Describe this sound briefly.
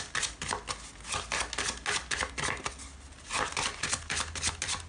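A deck of oracle cards shuffled by hand.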